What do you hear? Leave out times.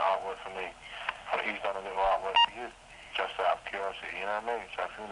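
A man talking over a telephone line, the voice thin and narrow as in an answering-machine message.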